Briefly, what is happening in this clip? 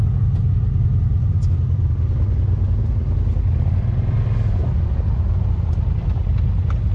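Honda Talon X4 side-by-side's engine running at trail speed.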